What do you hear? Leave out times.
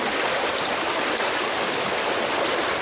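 Running water of a stream, a steady rush, with a few sharp clicks and brief hissing bursts scattered through it.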